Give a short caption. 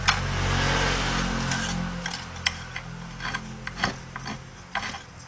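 Small metal hand tools, tweezers and a screwdriver, clicking and tapping against a disassembled smartphone's frame and circuit board as a string of sharp, irregular ticks.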